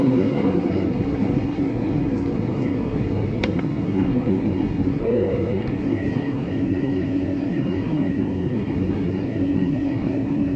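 Steady roar of an Airbus A321's engines and airflow, heard inside the cabin from a window seat just ahead of the engine. A short tone sounds about halfway through.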